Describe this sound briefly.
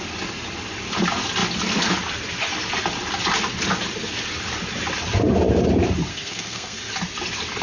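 Kitchen tap running into a bowl of paragis grass in a stainless steel sink, with splashing and wet rustling as hands rub and rinse the stems and roots.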